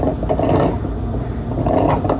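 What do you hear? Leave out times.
Handfuls of cooked chickpeas dropped into a plastic food processor bowl: clusters of small clicks and rustles in several bursts.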